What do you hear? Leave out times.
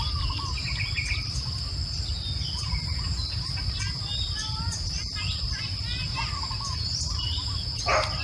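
Outdoor ambience of insects droning in two steady high tones, with scattered bird chirps over a low rumble.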